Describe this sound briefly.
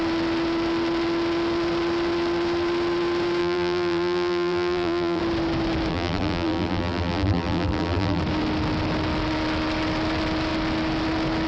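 MV Agusta sport motorcycle engine holding high, steady revs at highway speed, heard from the rider's seat under heavy wind rush. The engine note creeps slowly higher.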